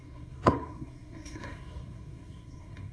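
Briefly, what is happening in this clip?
A metal spoon scraping and spreading dry ground almond and cinnamon filling in a metal baking pan.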